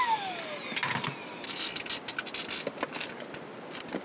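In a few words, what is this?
vacuum cleaner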